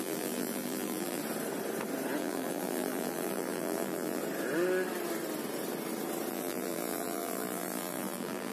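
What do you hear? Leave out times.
Two-stroke Kawasaki Ninja 150 RR sport motorcycles running on the road, their engines revving up and down so the pitch keeps rising and falling.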